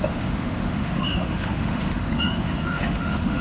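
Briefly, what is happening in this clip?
Riverside ambience: a steady low rush with scattered bird calls and a few faint clicks.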